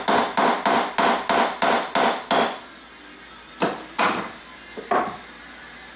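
Small hammer tapping a punch to drive the float pivot pin out of a 33mm Mikuni carburettor. About ten quick, even metallic taps, roughly three a second, stop about two and a half seconds in. Three separate knocks follow a second or two later.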